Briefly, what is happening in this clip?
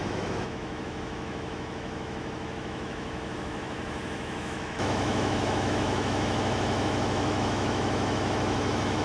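DB class 601 TEE diesel power car running at a standstill, a steady engine hum with a low drone.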